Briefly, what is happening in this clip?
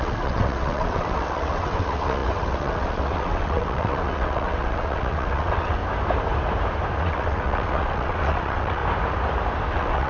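Diesel locomotive air horn sounding a chord as the train nears a grade crossing.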